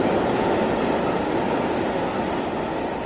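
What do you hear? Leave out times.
Freight train of covered steel-coil wagons rolling past, its wheels rumbling on the rails with a steady high ringing over the top. The noise eases as the last wagons go by, rises briefly.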